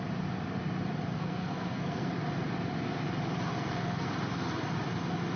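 A steady low rumble and hum under an even hiss, with no change and no animal calls standing out.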